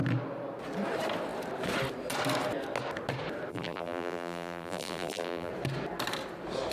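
Notebooks, pens and a textbook being taken out of a backpack and set down on a wooden tabletop: a string of irregular knocks and clacks over steady room noise.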